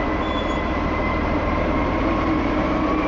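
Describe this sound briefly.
A ČD Class 754 'Goggle' diesel locomotive, with its turbocharged six-cylinder ČKD engine, working hard as it pulls a passenger train away from a station.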